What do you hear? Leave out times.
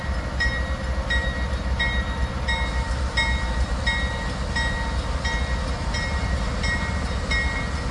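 Norfolk Southern freight train's lash-up of diesel locomotives rumbling steadily past.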